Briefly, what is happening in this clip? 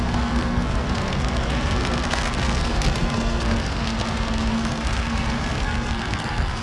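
Rain falling on wet paving.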